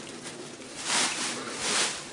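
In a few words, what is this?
splashing water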